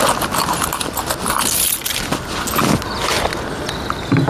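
Gloved hands opening a cinched drawstring stem bag on a bicycle's handlebars: fabric rustling and scuffing, with a string of small irregular clicks from the handling.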